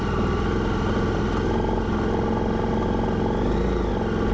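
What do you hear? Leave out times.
KTM 990 Adventure's V-twin engine running under way, its pitch stepping and sliding up and down several times with throttle and gear changes.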